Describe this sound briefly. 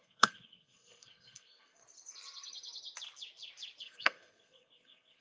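Small birds chirping and trilling, with a few sharp knocks.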